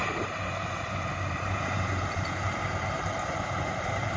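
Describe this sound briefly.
Kubota rice combine harvesters running while cutting a field.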